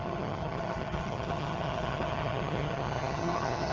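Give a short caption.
Jet engines of a distant airliner running on the ground, a steady whine over a broad roar, with wind buffeting the microphone.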